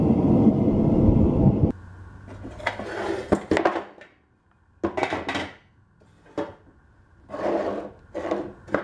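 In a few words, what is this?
metal ingots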